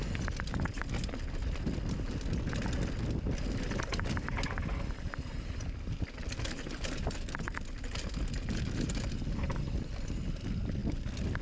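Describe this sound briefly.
Wind buffeting the microphone while a mountain bike descends a rough trail, with the bike rattling and knocking over rocks and roots throughout.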